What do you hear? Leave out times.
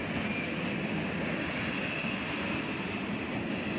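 Freight train of open wagons behind an electric locomotive rolling past at close range, its wheels clattering on the rails.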